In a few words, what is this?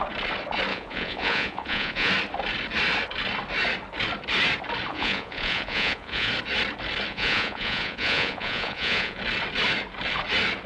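hand saw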